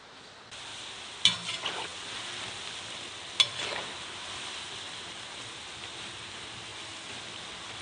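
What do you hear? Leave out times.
Potato fries deep-frying in hot oil in a kazan.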